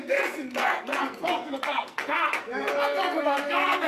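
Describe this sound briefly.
Congregation hand-clapping under loud voices calling out.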